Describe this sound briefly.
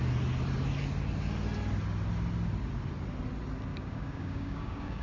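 Street traffic: motor vehicle engines running close by as a steady low hum, its pitch shifting as vehicles change.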